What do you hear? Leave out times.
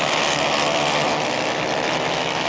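Several 150 cc racing kart engines running hard together, their pitches rising and falling as the karts accelerate, lift off and pass.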